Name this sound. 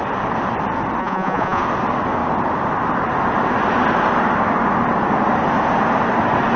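noise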